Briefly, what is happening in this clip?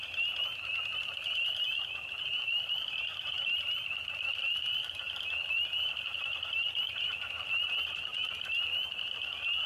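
A dense chorus of frogs: many high-pitched calls overlap into one unbroken spring chorus. A couple of faint clicks sound under it.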